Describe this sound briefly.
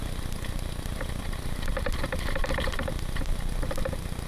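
Rumble of wind and tyres on a rough lane from a bicycle on the move.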